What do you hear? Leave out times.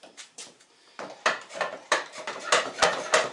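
Hydraulic scissor lift table being pumped up by its handle under a loaded air compressor: a quiet start with a few clicks.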